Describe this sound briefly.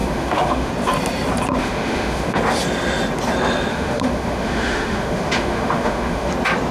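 Handling noise from small objects and a phone being shifted about, with scattered light clicks and knocks.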